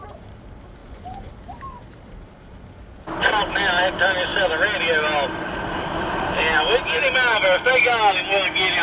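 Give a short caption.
Low, steady road and engine noise inside a pickup truck cab.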